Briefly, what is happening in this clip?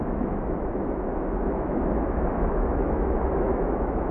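Airbus A380 jet engines running during the landing roll.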